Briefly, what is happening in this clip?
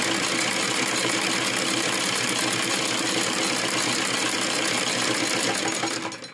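Sewing machine stitching a seam at a steady fast pace in two runs.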